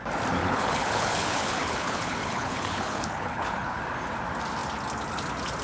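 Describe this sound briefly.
Water pouring onto asphalt and running into a storm drain grate.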